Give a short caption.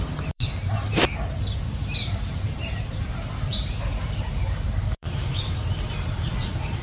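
Garden ambience: an insect trills steadily at a high pitch, while a bird gives short falling chirps over and over through the first two-thirds. A low rumble runs underneath.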